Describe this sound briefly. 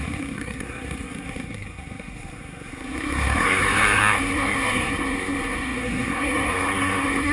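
Suzuki DRZ400 single-cylinder four-stroke dirt bike engine heard from on the bike, its pitch rising and falling as the rider works the throttle over a dirt trail.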